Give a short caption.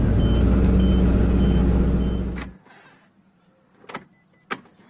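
Maserati coupe V8s starting up, each with its instrument-cluster chimes.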